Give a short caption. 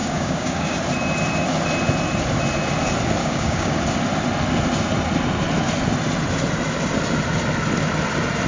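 Yanmar YH850 combine harvester running steadily, its diesel engine and threshing machinery going together.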